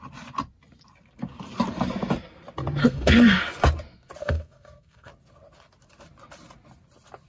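Rustling and handling, then a wooden box scraped across the desk and set down with a sharp knock about three and a half seconds in, followed by light clicks and taps.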